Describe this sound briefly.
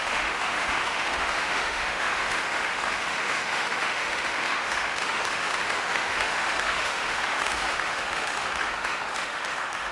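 Audience applauding in a recital hall.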